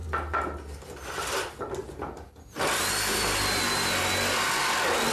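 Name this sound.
reciprocating saw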